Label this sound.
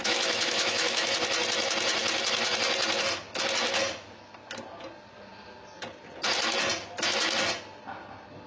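sole stitching machine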